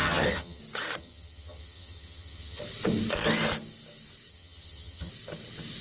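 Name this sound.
impact wrench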